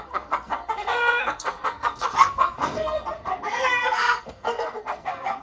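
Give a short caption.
A flock of chickens clucking busily and continuously.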